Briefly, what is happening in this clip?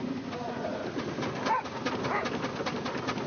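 Steam engine working the winch.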